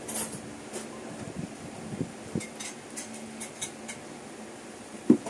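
Light clicks and taps of a titanium slip-on motorcycle muffler being handled on a table, with a louder knock about five seconds in as it is set down.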